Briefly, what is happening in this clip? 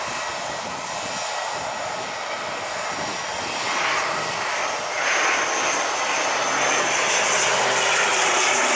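Airliner's engines running.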